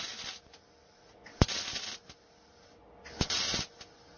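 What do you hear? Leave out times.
MIG welder laying short spot welds on trunk-floor sheet metal.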